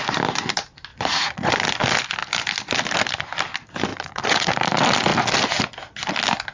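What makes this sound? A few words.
foil wrapper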